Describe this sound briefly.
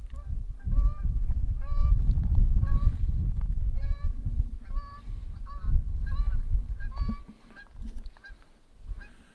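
Geese honking again and again.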